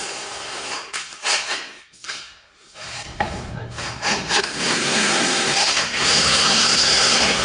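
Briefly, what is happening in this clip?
Cordless drill with a 12 mm bit reaming out tapered bolt holes in a small engine's metal mounting base.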